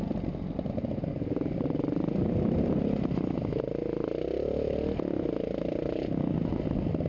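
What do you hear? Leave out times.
Trial motorcycle engine running at low revs, heard up close from on board, the revs rising and falling continually as the bike picks its way up a rocky trail. Clatter and knocks from the bike working over the rocks run through it.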